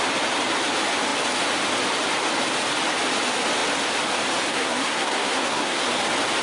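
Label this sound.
noise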